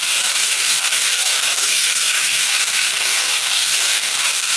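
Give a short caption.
Bathtub tap running steadily, its stream of water splashing into the tub.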